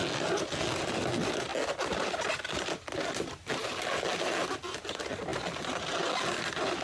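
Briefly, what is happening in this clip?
Inflated latex balloons being handled and twisted close to the microphone: irregular rubbing, rustling and small squeaks of the rubber against itself and the hands.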